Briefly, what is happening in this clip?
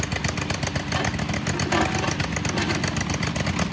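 2023 AGT KRT23 mini skid steer's 739cc gas engine running steadily with a rapid pulsing exhaust beat while the machine creeps along. The machine is listed as smoking and running rough, and smoke is coming off the engine.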